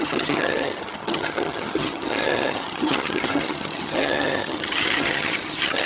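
Mountain bike being ridden over a dirt trail, picked up by a chest-mounted camera: rolling tyre noise with the chain and frame rattling and sharp knocks over bumps, swelling and easing about every two seconds.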